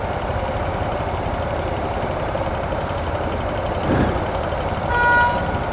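Motorcycle engine idling steadily while stopped. About five seconds in comes a short, steady, high-pitched beep, the loudest sound here.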